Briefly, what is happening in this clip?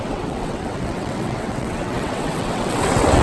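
Small ocean waves breaking and washing up a sandy beach.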